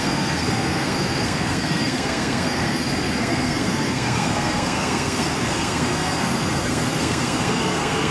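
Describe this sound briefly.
F/A-18 Super Hornet twin turbofan jet engines running on a carrier flight deck.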